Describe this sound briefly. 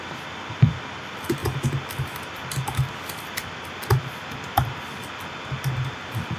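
Typing on a computer keyboard: irregular keystrokes in short bursts, over a steady background hiss.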